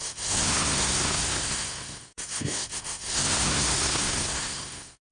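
10-litre stovetop pressure cooker whistling twice: each whistle opens with a few quick puffs, then steam hisses out steadily for about two seconds and fades. This is the cooker at full pressure, and two whistles are the cue to turn off the flame.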